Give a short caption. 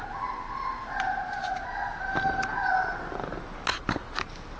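Puppy whining.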